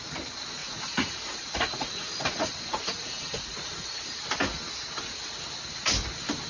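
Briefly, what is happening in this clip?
Steady high-pitched chirring of insects in the background, with scattered light clicks and knocks.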